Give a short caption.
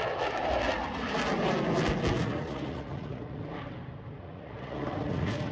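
Fighter jet flying past overhead.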